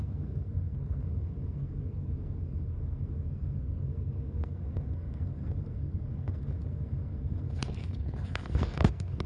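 Steady low rumble, with a single sharp click about halfway through and a cluster of clicks and knocks near the end.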